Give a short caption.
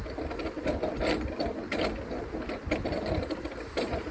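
Canal lock paddle gear being wound with a hand windlass. The pawl clicks over the ratchet teeth in a steady run of clicks, with the rattle of the iron gearing.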